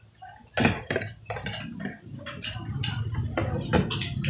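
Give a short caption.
Metal fork and spoon clinking and scraping against a plate: many short, irregular strokes as the last of the food is gathered up.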